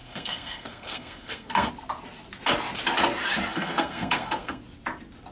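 Wood shavings and metal tools being handled at a wood lathe: irregular clicks, clatter and rustling, with a louder scraping swish about two and a half seconds in.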